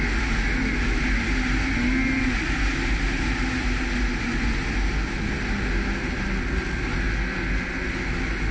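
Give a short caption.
Ski-Doo snowmobile running steadily at trail speed, heard from the rider's seat.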